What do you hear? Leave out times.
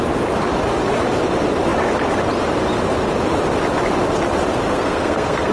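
Steady rush of flowing water, with a few faint ticks scattered through it.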